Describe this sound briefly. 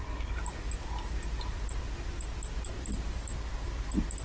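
Computer mouse clicking now and then.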